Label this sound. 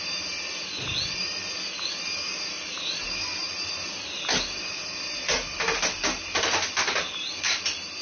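toy helicopter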